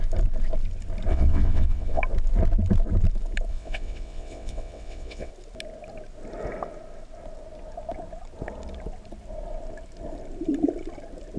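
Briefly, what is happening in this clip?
Underwater water noise picked up by a camera carried by a diver.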